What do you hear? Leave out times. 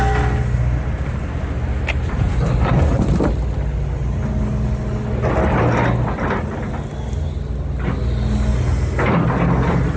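Large hydraulic excavator's diesel engine running steadily while its bucket scrapes and shoves broken asphalt and concrete slabs, the chunks knocking and clattering against each other and the bucket several times.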